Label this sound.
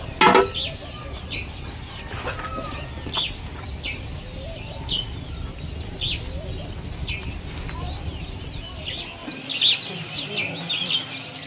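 birds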